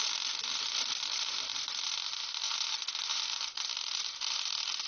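MIG welding arc crackling and hissing steadily as a bead is laid on the rear axle's spring perch where it meets the axle tube.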